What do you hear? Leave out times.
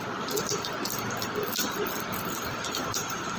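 Crumbly soil crunching and crackling under the hands as it is scooped up and pressed into a ball on a wooden board, with scattered sharp irregular clicks.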